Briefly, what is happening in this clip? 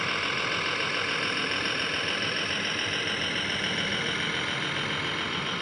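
RC model Komatsu HD405 dump truck's engine sound, running steadily.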